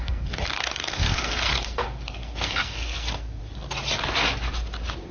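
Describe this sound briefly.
White cardboard packaging being opened by hand: a few light taps.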